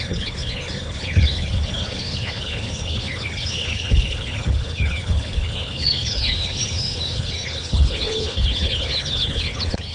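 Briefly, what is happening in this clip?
Outdoor ambience of birds chirping and singing, many short calls overlapping.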